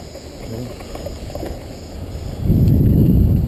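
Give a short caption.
Paragliding harness and gear being handled close to a helmet camera's microphone.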